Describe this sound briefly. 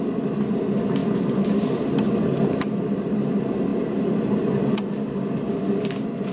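Kitfort KT-679-1 electric kettle heating water close to the boil, its thermometer near 90 °C: a steady noise with many small crackles and clinks throughout.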